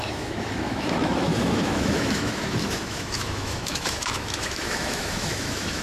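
Sea surf washing against the rocks, with wind on the microphone, swelling a little about one and a half seconds in. A few light clicks are heard in the middle.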